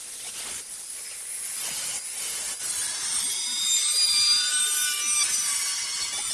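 Angle grinder cutting through the steel rear body panel of a Jeep YJ: a steady high grinding hiss with a faint thin whine.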